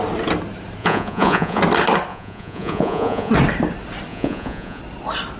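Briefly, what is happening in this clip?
Kitchen handling noises: a kitchen cabinet opened and shut, and a ladle clattering against an enamelled cast-iron pot. They come as a run of separate knocks.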